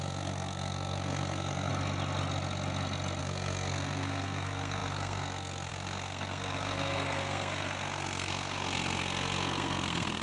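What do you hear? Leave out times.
Swaraj 855 FE tractor's three-cylinder diesel engine running steadily as the tractor works a flooded, muddy paddy field.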